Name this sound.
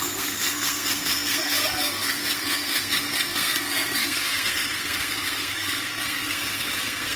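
wood lathe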